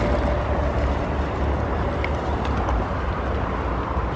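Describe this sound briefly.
A shallow river running over stones, with wind rumbling on the microphone and a few sharp clicks of stones underfoot.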